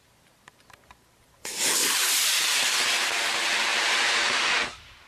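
Estes Super Neon XL model rocket's E-class solid-fuel motor igniting about a second in with a sudden loud hiss. The hiss burns steadily for about three seconds as the rocket climbs, then dies away as the motor burns out.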